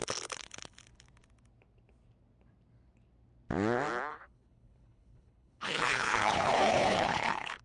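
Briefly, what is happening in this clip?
Fart sounds, four in a row with short pauses between them.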